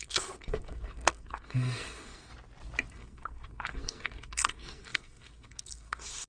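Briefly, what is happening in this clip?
Close-miked wet chewing and biting of raw salmon dipped in sauce: many small smacking clicks.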